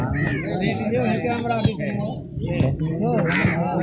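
Background chatter of several men talking at once, none close by, with a couple of short harsh calls rising above it.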